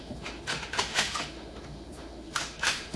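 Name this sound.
fork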